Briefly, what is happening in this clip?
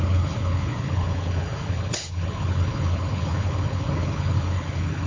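A steady low hum runs under faint talking.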